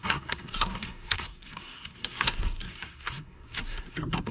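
Irregular light clicks and knocks of the Jeep Gladiator's plastic centre-dash trim and wiring connectors being handled and fitted back into place.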